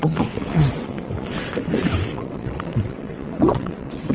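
Water splashing and a few sharp knocks as a hooked snapper is brought alongside a jetski and lifted out in a landing net; the loudest knock comes about three and a half seconds in.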